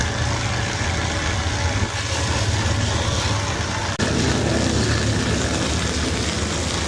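Hand-held rotary buffer running steadily, its abrasive wheel grinding against rubber to roughen a tractor-tire patch.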